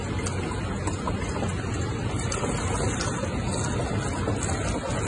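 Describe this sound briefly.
Fog fluid pouring from a jug through a plastic funnel into a fog machine's plastic reservoir, a steady trickling stream of liquid.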